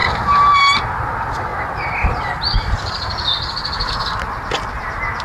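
A small parrot calling: one short, clear whistled note about half a second in, then soft chattering chirps, over a low background rumble.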